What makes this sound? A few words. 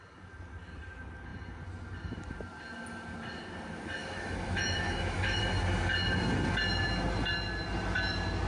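train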